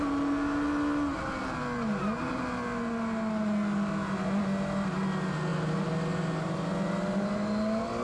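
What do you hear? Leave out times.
Onboard sound of a 2007 Suzuki GSX-R600's inline-four engine racing on track under a steady rush of noise. The pitch dips and falls through the early corner, climbs again, holds high at full speed down the straight.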